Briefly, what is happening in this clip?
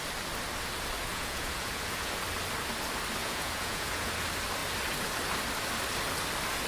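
Steady rain falling, with a low rumble of distant thunder swelling and fading at times.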